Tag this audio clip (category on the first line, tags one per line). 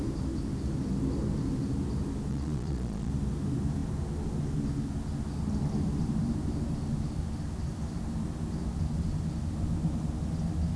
Soundscapes > Nature
soundscape
Dendrophone
nature
data-to-sound
weather-data
phenological-recording
artistic-intervention
modified-soundscape
raspberry-pi
alice-holt-forest
field-recording
sound-installation
natural-soundscape